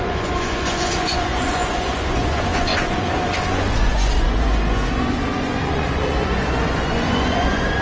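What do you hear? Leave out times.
Articulated diesel city bus heard from inside, engine and drivetrain running with a steady whine.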